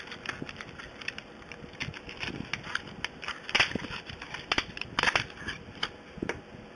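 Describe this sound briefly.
Rigid plastic blister packaging crackling and being pulled apart by hand to free a padlock. Irregular crinkles and several sharp snaps and clicks run through it.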